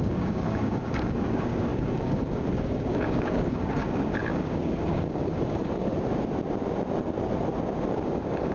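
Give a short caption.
Daihatsu Charade 1.3-litre autocross car engine running hard under race load, its pitch rising and falling as the revs change, heard from onboard. Wind and loose-dirt road noise run under it.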